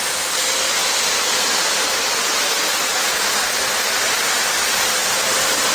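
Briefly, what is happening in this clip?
Electric model train running past close by on its track: a steady motor hum with the rolling rumble of wheels on the rails and a hiss over it.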